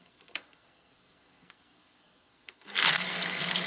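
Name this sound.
food processor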